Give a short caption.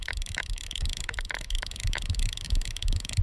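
Metal fishing forceps (pincers) bouncing against a GoPro's plastic housing.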